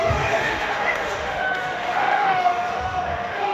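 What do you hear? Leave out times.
A basketball dribbled on a hardwood gym floor during live play, low thuds under constant voices of players and spectators in a large hall.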